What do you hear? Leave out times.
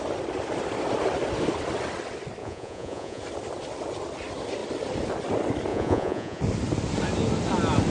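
Sea surf breaking and washing up over sand, rising and falling in surges, with wind on the microphone.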